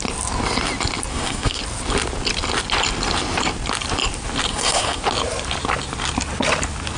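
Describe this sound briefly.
Crunchy bites and chewing of a breaded fried chicken schnitzel eaten with pizza, close to the microphone: many sharp, irregular crunches.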